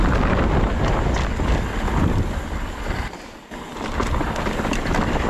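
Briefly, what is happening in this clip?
Wind buffeting the microphone while riding a mountain bike, over the noise of tyres rolling on gravelly dirt trail, with a few sharp clicks and rattles from the bike.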